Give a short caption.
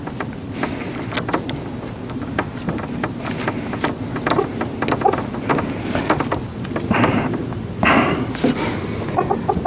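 Chickens clucking close by, with short calls scattered through, mixed with sharp clicks from cable connectors being handled.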